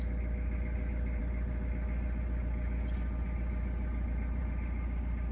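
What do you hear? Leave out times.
Narrowboat's diesel engine running steadily at low revs, an even low hum.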